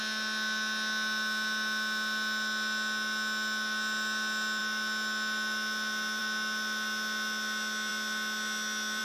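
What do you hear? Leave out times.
Electric air compressor running steadily with an even hum, pumping up its tank as the pressure builds.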